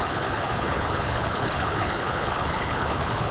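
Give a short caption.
Ginger-garlic paste and whole spices sizzling in hot oil in a pot over a campfire, with a steady high insect trill behind.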